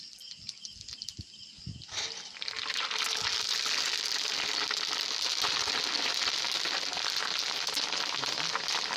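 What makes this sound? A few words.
frying oil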